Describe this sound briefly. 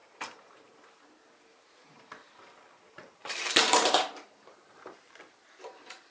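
Plastic building-brick toy truck transporter and small brick cars being handled on a wooden table: scattered clicks, knocks and rattles of plastic parts.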